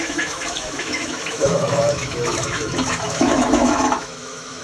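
Toilet flushing: a loud rush of water through the bowl that dies down sharply about four seconds in.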